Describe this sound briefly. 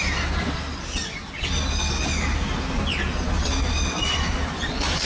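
Birds chirping in short repeated phrases over a steady low rumble.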